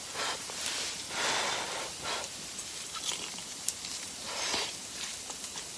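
A person eating hot food: a handful of short breathy puffs and sniffs while chewing, with a few faint light clicks.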